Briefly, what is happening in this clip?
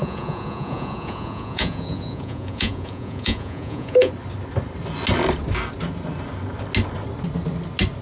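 Toggle switches on a Hallberg-Rassy yacht's electrical switch panel being flicked on one after another: about seven sharp clicks at uneven intervals, with two short beeps in between.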